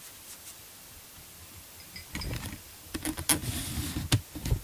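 A cat eating from a bowl: after about two seconds of quiet, a run of chewing and crunching with several sharp clicks.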